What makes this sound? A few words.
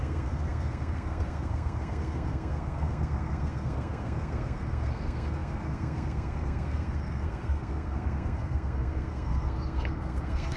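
rumble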